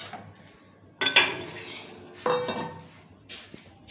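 Steel cookware clanking: a metal pan and utensils knocking against each other and the steel stove top, four separate clanks, the loudest a little over a second in and one about halfway through ringing briefly.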